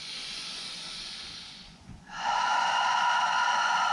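A woman breathing audibly during a yoga pose change: a long, fainter breath of about two seconds, then, after a brief pause, a louder, hissing breath of about two seconds.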